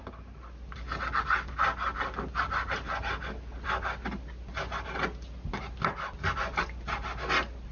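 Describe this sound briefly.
A chef's knife chopping carrot on a wooden cutting board, with a quick run of sharp knocks. After a short near-quiet gap, there is a long stretch of rubbing and scraping on the board with scattered knocks, as minced vegetables are handled and a knife slices raw squid.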